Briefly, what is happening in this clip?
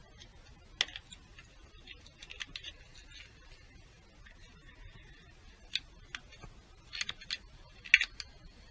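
Scattered light clicks and taps as a hand handles plastic parts and wiring on top of a diesel engine. There are a few single clicks and small clusters.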